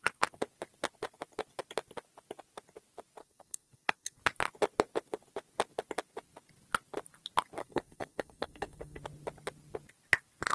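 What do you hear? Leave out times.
A person chewing and biting into a crunchy, chalky white food close to the microphone.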